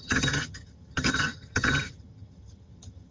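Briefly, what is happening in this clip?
An ice-fishing rattle reel clattering in short bursts as a fish takes line off the spool: a bite.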